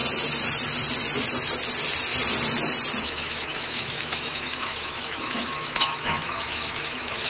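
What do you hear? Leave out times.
Sardine spring rolls frying in shallow oil in an aluminium wok.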